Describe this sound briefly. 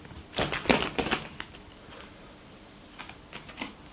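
A kitten's claws scrabbling and catching on a carpet-covered door as it leaps up and climbs it.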